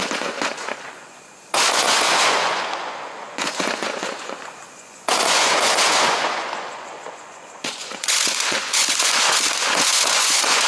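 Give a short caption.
Brothers Pyrotechnics 'Shazam' firework firing aerial shots that burst into crackling stars, a dense crackle of countless small pops with short pauses.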